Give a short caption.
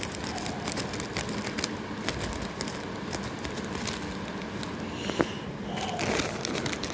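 Plastic snack packets crinkling and rustling as they are handled and turned over, with many small irregular crackles.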